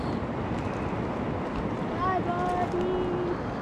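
Steady rush of a shallow stream flowing, with a few faint short pitched sounds a little past halfway.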